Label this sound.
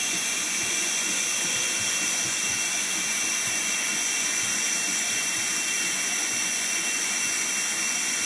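dental laser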